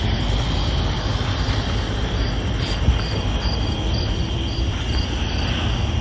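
Crickets chirping at night: a steady high trill, joined a couple of seconds in by a regular chirp about two to three times a second, over a low background rumble.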